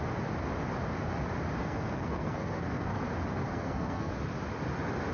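Steady rushing noise with a fluctuating low rumble, the outdoor ambience picked up by a phone microphone on a bush path.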